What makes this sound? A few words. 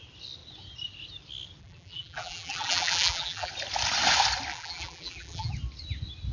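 water splashing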